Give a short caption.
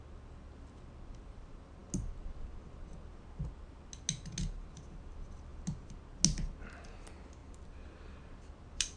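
Sharp clicks of small steel pistol parts as the hammer strut and spring are handled and fitted into a SIG P229 frame: about eight loud clicks at irregular gaps, with lighter taps and rattles between.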